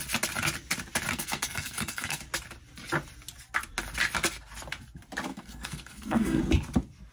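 Tarot cards being shuffled by hand, a rapid run of soft card clicks and slaps, then cards laid down on the table. A brief voiced sound comes about six seconds in.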